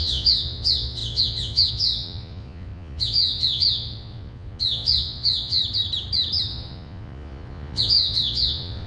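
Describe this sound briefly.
Caged white-eye singing.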